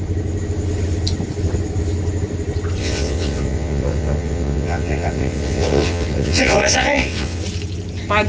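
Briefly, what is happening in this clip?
An engine runs with a steady low hum.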